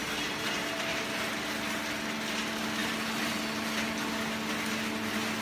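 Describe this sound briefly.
Fully automatic horizontal hydraulic baling press running.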